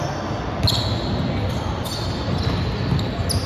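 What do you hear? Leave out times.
Volleyball rally on a hardwood gym court.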